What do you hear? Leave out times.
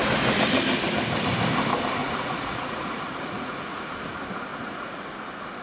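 ICE T high-speed electric train passing at speed.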